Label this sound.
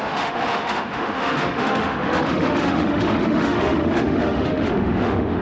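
jet engine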